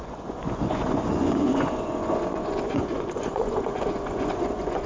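Battery-powered aerator pump on a live-fish bucket humming steadily, with scattered knocks and clicks from the bucket being handled.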